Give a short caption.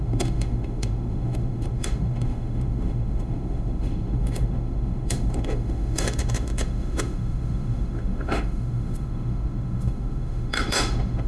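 Irregular small metallic clicks, taps and clinks of a Monroe model K mechanical calculator's keyboard parts being handled with pliers and fitted into the keyboard frame.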